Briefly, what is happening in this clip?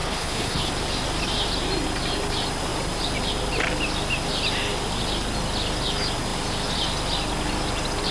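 Open-air ambience.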